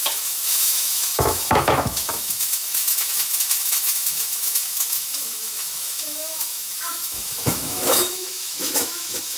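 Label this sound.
frying food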